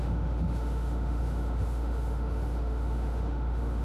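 Room air conditioner running with a steady hum and hiss, and a paper towel rubbing in strokes over a hardened epoxy resin surface.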